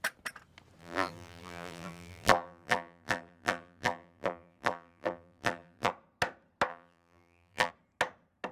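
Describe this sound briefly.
Nails being driven into wooden floor joists.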